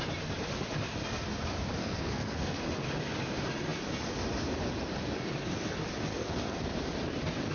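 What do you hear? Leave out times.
Norfolk Southern mixed freight train's cars rolling past at close range, steel wheels running over the rails in a steady, loud noise with no letup.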